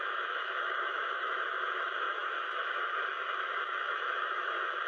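Audioline 27 MHz CB radio receiver giving out a steady, loud static hiss on the 11-metre band, with no station's voice coming through.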